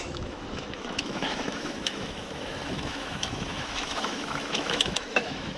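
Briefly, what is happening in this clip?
Specialized Rockhopper hardtail mountain bike riding over a dirt trail: a steady rush of tyre and wind noise with frequent clicks and rattles from the bike over bumps.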